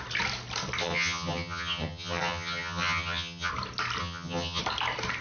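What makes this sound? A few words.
sink water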